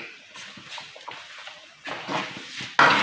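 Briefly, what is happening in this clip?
A few faint clinks and taps of a spoon against a kadhai as sauces are spooned into the soup.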